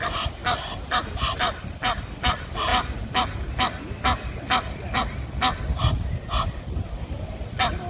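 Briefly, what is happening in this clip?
Egyptian goose honking.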